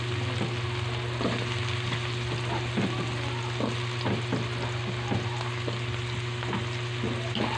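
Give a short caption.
Garlic and diced onion sizzling in oil in a metal pan, stirred with a wooden spatula that scrapes and knocks against the pan, giving frequent clicks over the steady sizzle.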